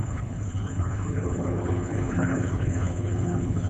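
Single-engine propeller light aircraft flying overhead, its engine drone growing slightly louder toward the end.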